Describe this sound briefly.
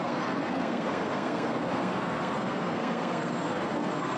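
Steady train noise on a Shinkansen platform: a constant rumble and hiss with a faint hum from the trains standing at the platform.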